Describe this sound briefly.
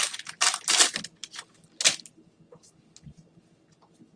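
A sharp knock.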